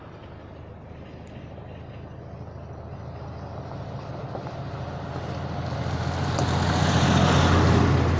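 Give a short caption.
Car driving slowly on a rough mountain road, its engine running steadily with road noise.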